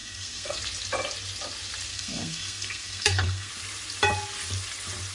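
Chopped garlic sizzling in melted butter in a stainless steel wok, stirred with a wooden spatula. The spatula knocks sharply against the pan twice, a little past the middle.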